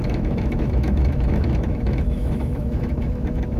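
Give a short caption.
Small electric vehicle's drive motor running with a steady whine over a low rumble, with rattling and jolts as it rolls along a rough dirt path.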